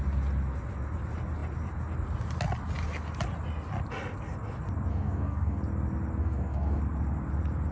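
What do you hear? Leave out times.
A steady low hum.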